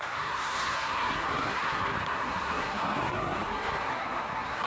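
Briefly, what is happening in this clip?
Ice hockey play from a skating referee's helmet microphone: skate blades scraping the ice and air rushing past the mic, with sharp clicks of sticks and puck.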